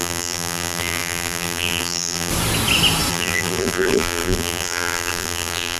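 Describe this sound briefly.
Small birds chirping and calling at intervals from the surrounding trees, over a steady outdoor hiss.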